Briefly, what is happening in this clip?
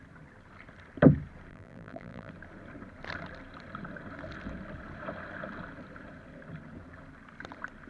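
Epic V7 surfski being paddled through choppy water: steady rushing and splashing of water along the hull.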